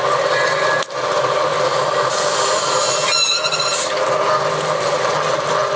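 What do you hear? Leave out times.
An IndyCar's Honda V8 racing engine running at a steady idle in pit lane, starting abruptly at the opening.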